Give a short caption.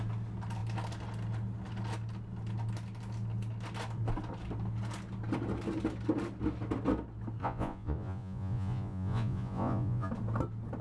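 Kitchen handling noises, rustling and scattered clicks and knocks of things being moved, over a steady low electrical hum.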